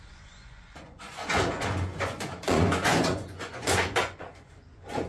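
Loose sheet-steel rear quarter-panel skin of a Nissan 240SX knocking and rattling against the car body as it is held up and set in place for a test fit. There are a few irregular bumps and scrapes, starting about one and a half seconds in.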